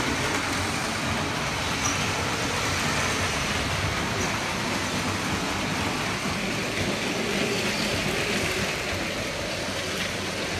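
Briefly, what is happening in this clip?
Motorised LEGO trains running around plastic track.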